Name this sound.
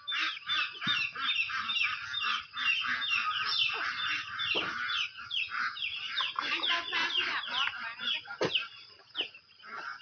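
poultry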